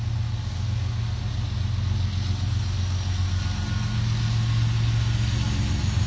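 Diesel-electric locomotive engine running with a steady low drone, slowly growing louder as the lead CN unit of a loaded coal train approaches.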